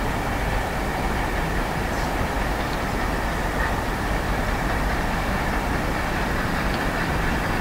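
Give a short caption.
A distant train approaching, heard as a steady low rumble with no distinct beats.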